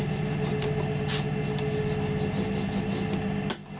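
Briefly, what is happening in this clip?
Small paint roller rolling acrylic paint back and forth over a flat wooden board.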